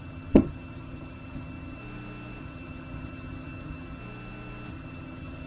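Open launch-control voice loop between countdown calls: a steady electrical hum with faint steady tones, and one sharp click about two-thirds of half a second in.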